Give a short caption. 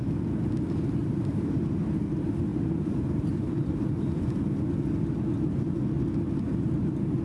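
Steady, loud, deep rumble of engine and airflow noise inside the passenger cabin of a Boeing 737 with CFM LEAP-1B engines, climbing out after takeoff.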